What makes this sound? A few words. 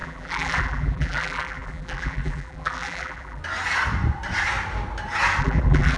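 plastering trowel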